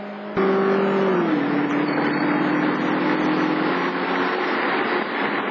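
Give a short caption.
Honda four-cylinder car engine heard from inside the cabin under hard acceleration: its pitch climbs through each gear and drops at every upshift, several times over.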